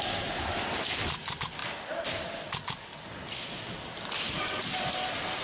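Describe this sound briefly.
Airsoft gun fire in short bursts.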